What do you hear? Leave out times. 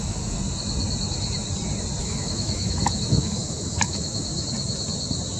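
Chorus of insects: a steady high-pitched drone.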